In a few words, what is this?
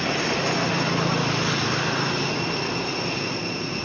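road traffic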